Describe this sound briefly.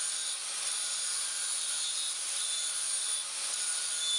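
Handheld angle grinder running with its disc ground against a steel axe head held in a vise: a steady high whine over a rough grinding noise that rises and falls a little as the disc is pressed on.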